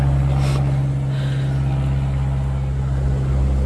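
Steady low engine drone of an aircraft flying overhead, an even hum without change in pitch.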